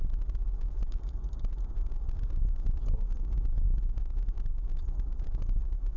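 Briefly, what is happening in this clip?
Car driving on a rough unpaved dirt road, heard from inside the vehicle: a loud, steady low rumble of tyres and engine, with many faint ticks and rattles.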